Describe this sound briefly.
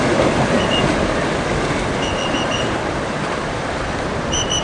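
Steady rush of surf and boat wash.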